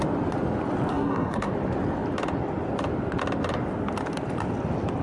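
Irregular sharp clicks and taps, some in quick pairs and clusters of several a second, over a steady low rumble of harbour noise.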